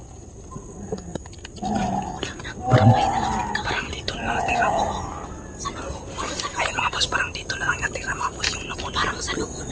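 A person whispering in a hushed voice, with leaves rustling and brushing close by.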